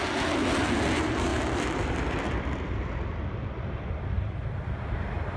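Jet engine noise from four Blue Angels F/A-18 Hornets passing over in formation. The high-pitched part of the sound drops away about two and a half seconds in as the jets fly off, leaving a low rumble, with wind on the microphone.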